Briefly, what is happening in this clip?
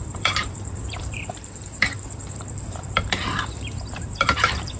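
Scattered light clicks and knocks of kitchen utensils.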